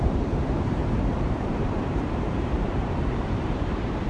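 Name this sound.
ocean surf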